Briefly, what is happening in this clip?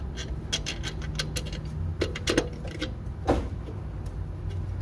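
Irregular metallic clicks and taps of alternator mounting bolts being handled and started into their holes by hand.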